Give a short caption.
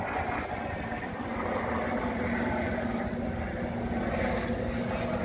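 Helicopter flying low past.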